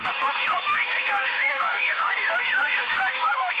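Amateur-radio voice on 40 m single-sideband (LSB), heard through a Kenwood TH-F7 handheld's speaker. The voice is thin and band-limited, with a faint steady tone under it. A brief click comes right at the start, before the audio comes in.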